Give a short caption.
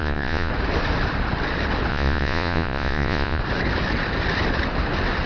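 Steady wind rushing over the action camera's microphone, mixed with the rolling noise of wide 700x45c tyres on a concrete road, while cycling at about 20 mph.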